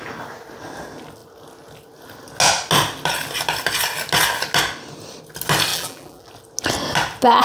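Metal fork stirring corn, mushrooms and melting cheese in a stainless-steel pot, scraping and clinking against the sides in a run of strokes that starts about two and a half seconds in. Before that there is only a faint rustle of grated cheese being sprinkled on by hand.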